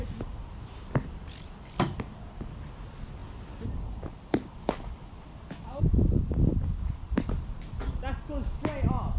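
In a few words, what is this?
cricket bat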